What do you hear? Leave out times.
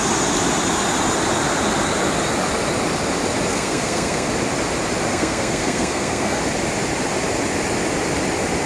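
Steady rush of a flood-swollen river running fast, an even wash of water noise with no breaks.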